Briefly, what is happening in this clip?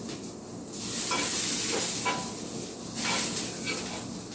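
Steak sizzling in a frying pan, with a few light clicks and scrapes of a utensil against the pan.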